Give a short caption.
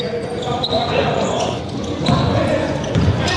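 Live sound of a basketball game in a gym: a basketball bouncing on the hardwood as it is dribbled, under indistinct shouting and talk from players and spectators.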